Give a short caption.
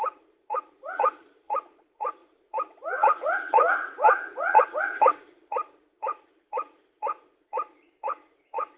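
White-breasted waterhen calls.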